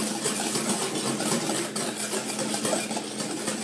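Wire whisk beating egg white and sugar in a glass bowl: steady, fast whisking, the wires scraping and ticking against the glass.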